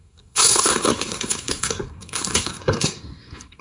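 Plastic foil wrapper of a hockey card pack being torn open and crinkled: a run of crackling and tearing that starts about half a second in and fades out after about three seconds.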